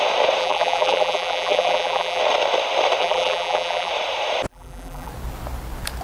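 A steady rushing hiss that cuts off abruptly about four and a half seconds in. It gives way to a quieter low rumble with a single click near the end.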